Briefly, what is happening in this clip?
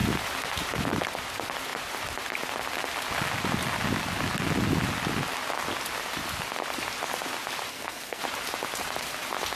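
Steady rain, with many sharp drop taps on hard surfaces close by and a couple of brief louder swells.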